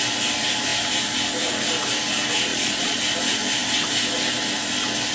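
Steady background hiss with a faint steady low hum; the knife slicing the soft avocado makes no distinct sound.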